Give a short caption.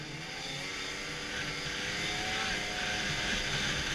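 Arctic Cat snowmobile running at trail speed, heard from the rider's seat.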